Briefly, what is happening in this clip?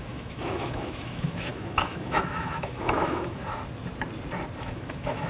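Mostly near silence with a few faint clicks.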